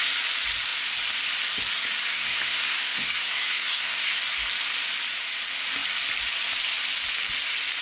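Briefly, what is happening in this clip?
Blackened cobia fillets frying in a hot pan on medium-high heat: a steady sizzle.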